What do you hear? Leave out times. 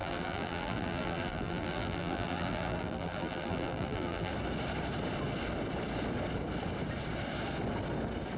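Claas Lexion 530 combine harvester running steadily while harvesting, a loud continuous machine drone with no changes.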